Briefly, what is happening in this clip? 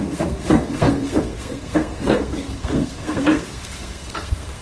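A lathe faceplate being unscrewed by hand from the spindle.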